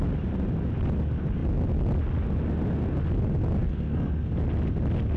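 Loud, steady wind rush buffeting the microphone of a helmet camera on a sport motorcycle at road speed, with the motorcycle's engine running under it.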